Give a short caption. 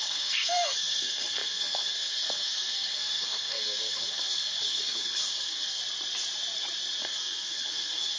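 A steady chorus of insects, high-pitched and unbroken. A few short, wavering vocal sounds stand out over it.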